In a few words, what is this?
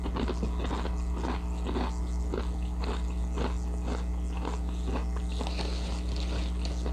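chewing chips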